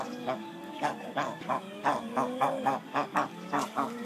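Ducks calling: a steady run of short calls, three or four a second, over a fainter drawn-out lower note that rises and falls.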